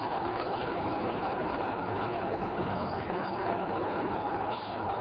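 Detroit Diesel Series 50 engine and drivetrain of a 1997 Orion V transit bus running under way, a steady loud mechanical noise with a brief dip in level about four and a half seconds in. The owner says the turbocharger is slightly overblown.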